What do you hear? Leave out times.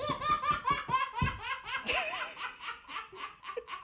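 A baby laughing.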